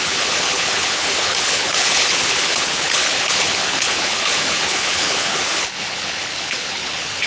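Machete chopping a bamboo stem: a string of short, sharp knocks at irregular intervals over a steady hiss.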